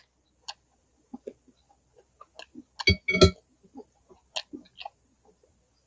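Close-up mukbang eating sounds: someone chewing braised pork leg and rice, with scattered wet mouth clicks and lip smacks. A louder cluster of clicks comes a little past the middle.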